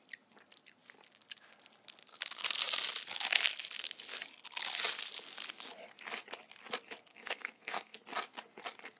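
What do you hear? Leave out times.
Close-miked eating of crispy Korean market-style fried chicken: repeated crunching bites and chewing of the battered skin.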